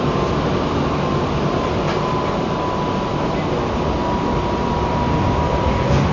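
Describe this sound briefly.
Tatra T3 tram in motion, heard from inside the car: a continuous rumble of wheels on rail.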